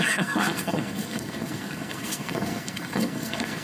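Footsteps on a suspension footbridge deck: a faint, irregular run of knocks. A short voice sound comes in the first second.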